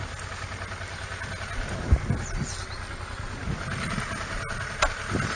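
Honda Deauville's V-twin engine idling steadily on the stationary motorcycle, with a single thump about two seconds in.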